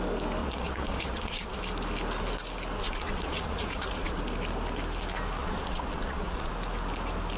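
Kitten eating wet cat food: chewing and lapping, a quick irregular run of small wet clicks and smacks.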